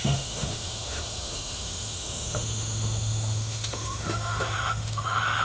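Hens clucking, a run of short calls in the second half, over a low steady hum.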